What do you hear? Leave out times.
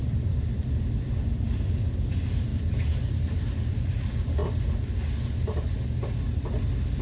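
Diced onion sizzling gently in oil in a nonstick frying pan while a silicone spatula stirs and scrapes it, over a steady low hum.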